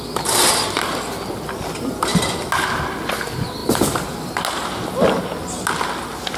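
Baseball bats hitting tossed balls in toss-batting practice: a series of sharp cracks, several of them a second or so apart.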